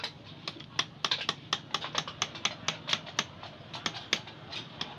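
Rapid, irregular clicking and tapping of a thin metal hand tool against the metal clutch and pulley parts of a scooter's belt transmission, several sharp clicks a second.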